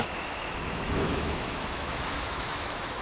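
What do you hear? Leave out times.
Continuous road traffic noise from vehicles on the bridge roadway beside the walkway.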